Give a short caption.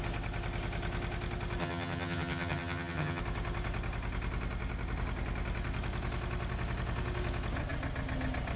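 SAME tractor's diesel engine running steadily as the tractor drives along a rough, muddy track.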